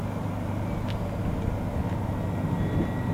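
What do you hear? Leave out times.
Dynam Grand Cruiser RC plane's twin electric motors flying at a distance: a steady drone over low rumble.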